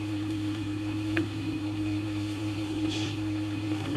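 Steady low electrical hum with two low tones, with a faint click about one and a half seconds in.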